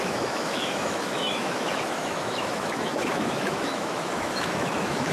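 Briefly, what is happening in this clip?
Steady rushing of a fast-flowing muddy river.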